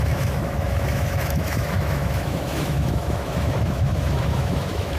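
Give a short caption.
Wind buffeting the microphone in an uneven low rumble, over a steady faint mechanical hum.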